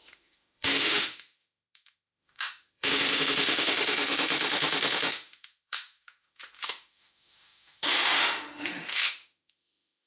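KJW KP-18 airsoft Glock 18 gas-blowback pistol firing on full auto. There is a short burst about half a second in, then a longer burst of rapid, evenly spaced shots lasting over two seconds, with the slide cycling on each shot. Scattered clicks and handling noises follow.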